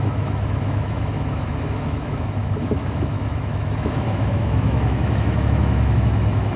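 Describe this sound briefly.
Caterpillar C13 ACERT diesel engine of a 2009 NABI 416.15 transit bus running as the bus drives, heard from inside the cabin at the rear as a steady low drone.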